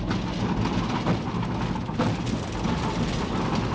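Half-track in motion: a loud steady rumble of engine and running gear with scattered rattles and clanks, heard from inside its open troop compartment.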